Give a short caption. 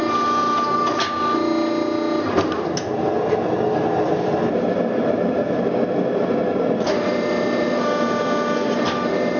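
Forging machinery running steadily as hot steel is flattened and reheated: a powered rolling mill and gas forge burners make a continuous mechanical drone with a steady whine.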